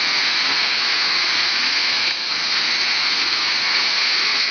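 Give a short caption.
River water rushing steadily past, a loud, unbroken rush of fast-flowing water.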